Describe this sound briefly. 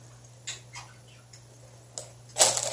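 Thin clear plastic bag crinkling and rustling loudly as a canvas pouch is pushed back into it and the plastic packaging is handled.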